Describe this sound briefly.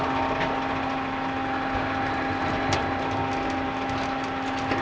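Miniature ride-on train, a model of the HB-E300 Resort Shirakami, running along its narrow track: a steady motor hum under the rattle of the small car.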